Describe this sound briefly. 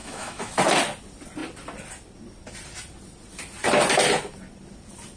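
Cardboard packaging and a cloth bag being handled and moved across a desk.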